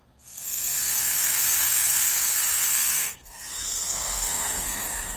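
A snake hissing in two long breaths. The first is loud and lasts about three seconds; the second is softer and fades away near the end.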